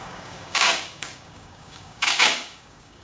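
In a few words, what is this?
duct tape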